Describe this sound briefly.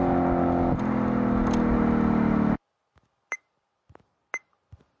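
BMW E92 M3's V8 through a Toyosport aftermarket exhaust, heard at the quad tailpipes, running under load with its pitch sinking, climbing and wavering as the throttle changes.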